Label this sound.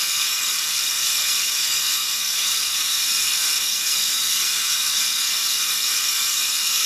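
blowtorch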